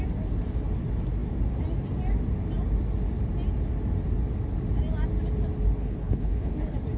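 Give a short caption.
Steady cabin noise of an Airbus A320 airliner in descent, heard from inside the cabin: the even rush of engines and airflow over the fuselage, with a faint steady hum running through it.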